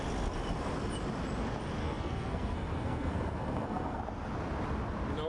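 Steady street traffic noise, an even rush of passing cars with no single event standing out.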